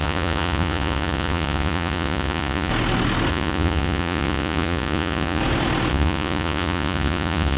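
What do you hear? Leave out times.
Mahindra Yuvo Tech+ 585 4WD tractor's diesel engine running steadily at an even speed.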